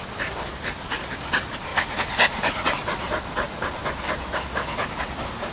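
Border collie panting quickly and faintly, about five short breaths a second, out of breath from running.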